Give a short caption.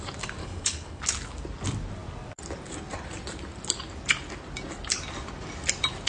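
Close-miked chewing and mouth sounds of a person eating a bowl of saucy noodles and rice, with irregular sharp clicks and smacks.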